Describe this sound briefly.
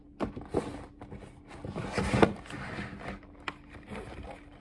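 Paper shopping bag and tissue paper rustling and crinkling as hands unpack them.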